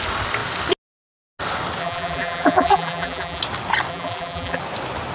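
Corn-kernel batter sizzling in hot fat in a frying pan: a steady fine hiss of frying. The sound drops out completely for about half a second about a second in, and a couple of short voice-like calls sound in the background near the middle.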